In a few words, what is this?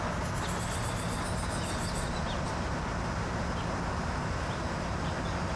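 finch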